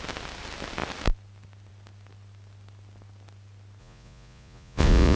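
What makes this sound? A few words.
electrical hum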